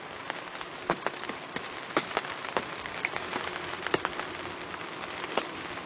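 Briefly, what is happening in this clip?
Rain falling on a ground blind: a steady hiss with scattered, irregular sharp taps of single drops striking the blind.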